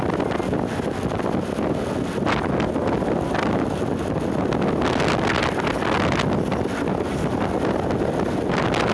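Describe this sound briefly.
Wind rushing over the microphone of a camera on a moving motorcycle: a loud, steady rush of wind and road noise with brief louder gusts.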